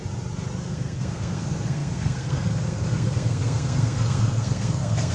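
A steady low rumble like a vehicle engine running, getting slightly louder partway through.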